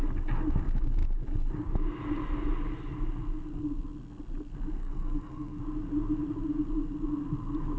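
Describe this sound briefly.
Wind noise on the microphone of a GoPro sealed in a foam capsule climbing under a weather balloon, over a steady low hum.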